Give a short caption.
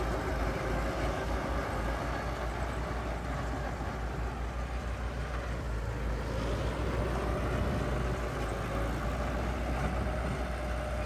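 Diesel engine of heavy earthmoving equipment running steadily under work, with a wavering whine over the rumble.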